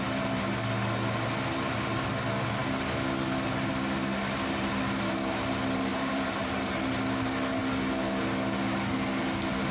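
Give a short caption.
Steady machine hum, like a running fan, unchanging throughout, with a few faint light clicks.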